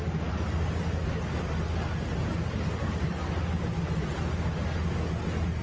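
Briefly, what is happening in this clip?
Steady low drone of a passenger ferry's engine heard on board, over the rushing, churning water of its wake.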